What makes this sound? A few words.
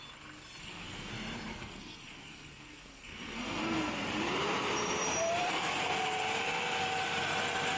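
truck engine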